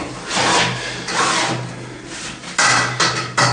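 Camp stretcher's metal end bar and fabric being handled during assembly: rubbing and sliding noises, then a few sharp knocks near the end, the first of them the loudest.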